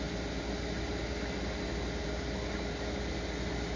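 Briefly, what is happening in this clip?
A running machine gives a steady hum with several held tones over a constant noise.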